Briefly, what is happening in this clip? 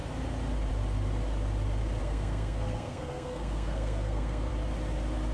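Inside a SOR NB12 city bus under way: its Iveco Tector diesel engine and ZF automatic gearbox running with a steady low drone and a faint whine.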